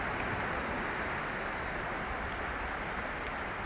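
Shallow surf washing up the sandy beach: a steady, unbroken rushing hiss.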